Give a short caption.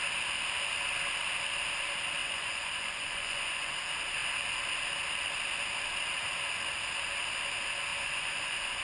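Steady rush of air over a nose-mounted GoPro on a Slingsby Vega glider in flight: a loud, even hiss strongest in the upper-middle range, with no engine.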